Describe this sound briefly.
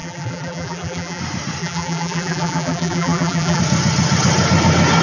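Diesel locomotive of a passenger train approaching up a grade under power.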